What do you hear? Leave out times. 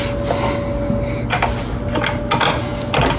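Scattered light clicks and metal clinks of an old metal sink basket strainer being handled in a small bench vise.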